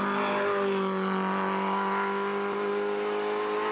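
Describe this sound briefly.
Race cars climbing a hill flat out, one after another, engines revving high.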